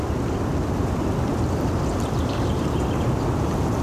Ilciukai, Lithuania, at river
rivershore soundscape. windy day.
Utenos rajono savivaldybė, Utenos apskritis, Lietuva, 5 April 2020